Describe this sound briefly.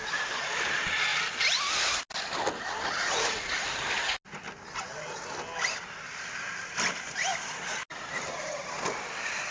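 Radio-controlled cars running on a dirt track, their motors whining up and down in pitch as they accelerate and slow.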